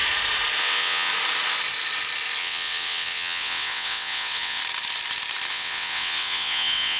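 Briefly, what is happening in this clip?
Cheap Harbor Freight angle grinder with a cutting wheel cutting a cast mounting boss off the front of a Ford 3V engine.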